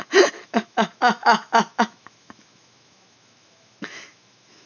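Puppy barking: a quick run of about seven short, high yaps, roughly four a second, lasting under two seconds.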